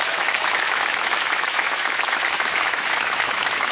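Audience applauding steadily, a large crowd clapping together.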